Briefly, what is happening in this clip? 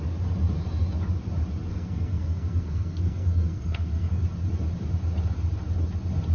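Steady low hum and rumble of boiler-room machinery running, with a few faint knocks as a water meter is turned by hand onto its pipe fitting.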